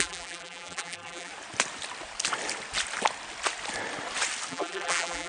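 Shallow creek water trickling faintly over rocks, with irregular sharp clicks and crunches of footsteps on stones and flood debris.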